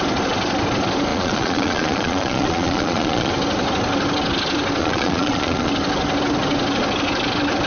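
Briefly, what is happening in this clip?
Heritage diesel train running steadily, its engine giving a constant note with a few held tones over the noise of wheels on the rails.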